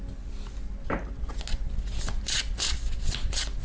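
A tarot card deck being shuffled by hand: irregular quick card snaps and rustles, sparse at first and coming thick and fast in the second half.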